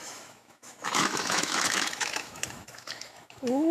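A Lay's barbecue potato-chip bag crinkling as it is handled, a crackly rustle that starts about a second in and lasts about two seconds.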